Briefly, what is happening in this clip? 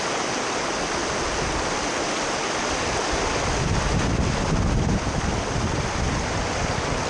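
Shallow river rapids rushing over rocks, a steady hiss of white water close to the microphone.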